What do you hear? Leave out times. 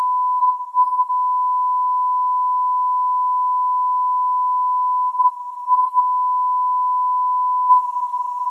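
A continuous 1 kHz sine test tone, one pure pitch held at a constant level: the line-up tone that goes with television colour bars, used as a reference for setting audio levels.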